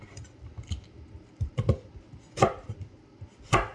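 Santoku knife cutting through a whole onion and striking a wooden cutting board: several sharp, irregularly spaced chops as the ends are cut off.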